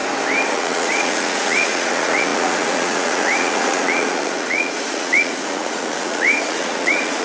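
A short high chirp that rises and then falls, repeated in runs of three or four about half a second apart, over a steady outdoor background hiss.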